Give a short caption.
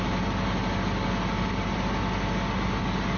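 Steady mechanical drone of a running engine, holding the same pitch throughout.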